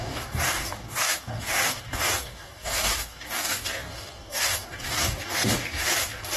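Short straw hand broom sweeping across a carpet in quick repeated brushy strokes, about two to three a second, with a single knock about five and a half seconds in.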